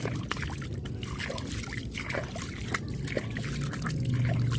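Water trickling and splashing, with many irregular sharp clicks and ticks over a low steady hum.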